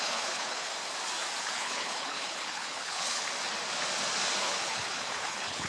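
Steady rushing of sea surf mixed with wind, with no engine or other tone in it. A brief low bump about five and a half seconds in.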